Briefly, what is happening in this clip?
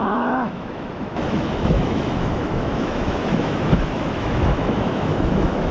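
Loud, steady rush of river whitewater around a kayak running a rapid.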